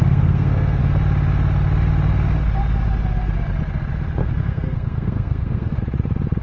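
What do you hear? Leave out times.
Triumph Scrambler 900's parallel-twin engine running under way, rising in pitch as it accelerates and dropping back at each of several gear changes.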